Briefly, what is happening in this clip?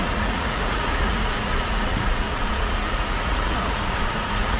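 Steady low rumble of heavy lorry diesel engines running inside a ferry's enclosed vehicle deck.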